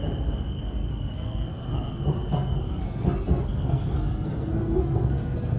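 BTS Skytrain electric train running: a steady low rumble, with a high steady whine that fades out about halfway through and a few short squeals and knocks after it.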